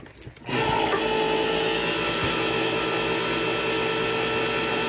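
Electric can opener running steadily as it cuts around a large can of tomatoes, its motor hum starting about a second in after a few light clicks.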